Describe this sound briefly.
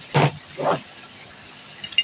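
Close-miked eating sounds at a meal of fried noodles and raw carrot.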